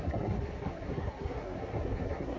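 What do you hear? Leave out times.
Wind buffeting the microphone of a Zero 10 electric scooter ridden at speed, over the rumble of its tyres on tarmac. A faint steady whine runs underneath.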